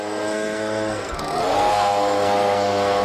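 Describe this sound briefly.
Handheld leaf blower running, blowing sawdust off a portable sawmill bed.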